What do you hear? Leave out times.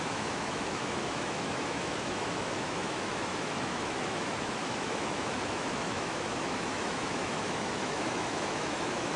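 The fast-flowing Bhagirathi, the upper Ganges, rushing over its rocky bed.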